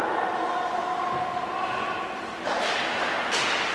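Ice hockey play in an indoor rink heard from behind the boards: a held tone carries through the first half, then two short, sharp scraping bursts come near the end.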